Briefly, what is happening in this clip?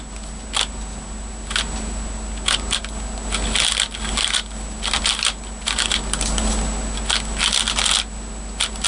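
QiYi Valk3 3x3 speed cube being turned fast during a solve: irregular runs of quick plastic clicks with short pauses between, a soft sound for a speed cube.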